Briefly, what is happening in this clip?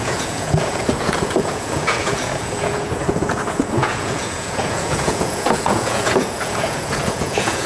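Adco CTF-470V hot-melt tray former running, a steady mechanical clatter of irregular clicks and knocks as it forms cardboard trays, here at 30 trays a minute.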